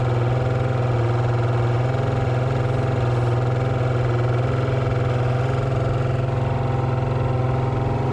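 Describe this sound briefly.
Mercury Optimax V6 two-stroke outboard idling steadily on the test stand.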